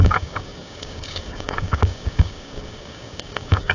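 Knocks and rustling right at a body-worn camera as the player moves over dry leaf litter, with one heavy thump about a third of half a second in and a few sharper clicks later.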